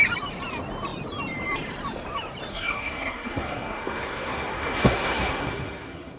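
Surf washing on a rocky shore with wind buffeting the microphone, and small birds chirping over the first half. A single sharp knock comes about four and a half seconds in, then the sound fades out.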